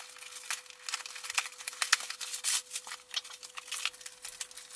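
A small cardboard box being opened: a utility knife slitting the packing tape, the flaps pulled open, and crumpled brown packing paper and papers crinkling and rustling in irregular crackles as they are pulled out.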